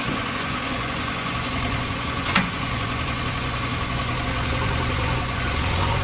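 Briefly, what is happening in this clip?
Engine idling steadily with a low, even hum.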